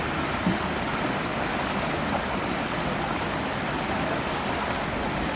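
Steady outdoor background noise: an even hiss, with a soft knock just under half a second in.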